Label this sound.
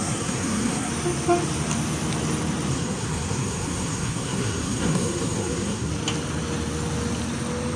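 reversing alarm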